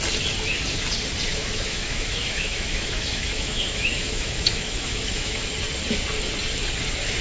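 Outdoor waterside ambience: a steady high insect drone with a few faint, scattered bird chirps.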